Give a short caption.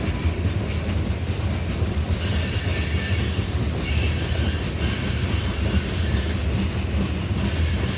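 Long freight train of tank cars rolling slowly past upgrade, steel wheels clicking over the rail joints over a steady low rumble.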